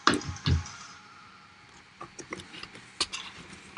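Handling noise: two dull thumps a little under half a second apart near the start, then scattered light clicks and rustles.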